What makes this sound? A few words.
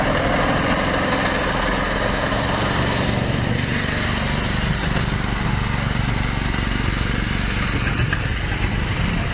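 railroad speeder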